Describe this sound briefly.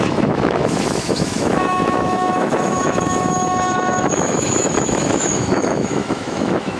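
Freight train of sand-loaded hopper wagons rolling slowly along the track, a steady rumble and clatter of wheels, mixed with the running of a big electric bucket-wheel excavator loading sand into them.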